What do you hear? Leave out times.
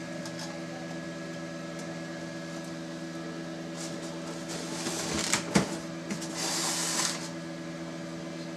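Steady multi-pitched motor hum of a running egg incubator, with a few light clicks and knocks of eggs and plastic as eggs are handled in an egg-turner rack.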